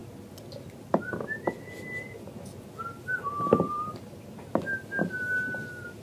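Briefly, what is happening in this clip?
A person whistling a few short phrases of held notes, some stepping or sliding slightly in pitch, with light knocks in between.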